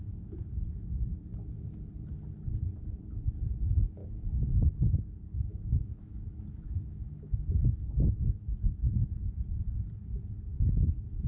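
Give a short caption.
Irregular low rumbling gusts of wind buffeting the camera microphone, over a steady low hum.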